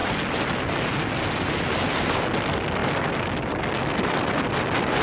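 Steady rush of wind buffeting the microphone at the open window of a moving train, over the low rumble of the train running on the rails.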